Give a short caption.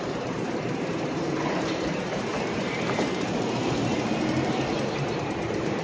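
Steady wind noise and tyre roll from an e-bike riding over a concrete walkway, with a faint hum that comes and goes.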